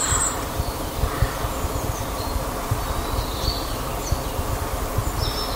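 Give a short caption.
Woodland birds chirping and singing in scattered short notes, with a few rising trills, over a steady low rumble of wind.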